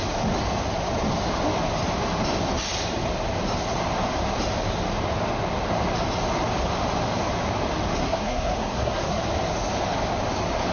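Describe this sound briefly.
ED4MK electric multiple unit running along the line: a steady rumble of wheels on rail, with brief high-pitched noises from the running gear now and then.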